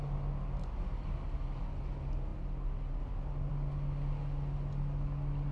Viale Miramare, Trieste, Italy - sea roar
seashore area heard from metal tube of a traffic sign